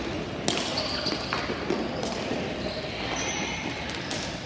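Ball hockey play: a few sharp knocks of sticks and the ball against the playing surface, over a steady background din.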